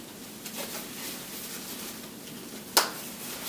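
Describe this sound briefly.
Press-stud snaps on a rain jacket being fastened one by one up the front.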